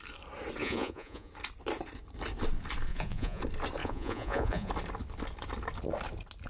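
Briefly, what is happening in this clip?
A person eating close to the microphone, chewing and crunching mouthfuls of food in irregular bites.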